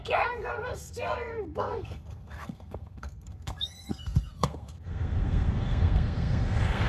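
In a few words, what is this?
siren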